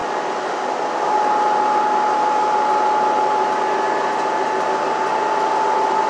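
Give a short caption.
Inside a city transit bus under way: steady engine and road noise with a steady high whine running through it, swelling a little in loudness now and then.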